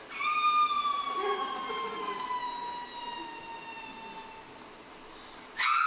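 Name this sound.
wail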